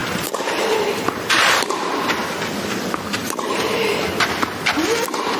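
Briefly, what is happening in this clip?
Tennis rally.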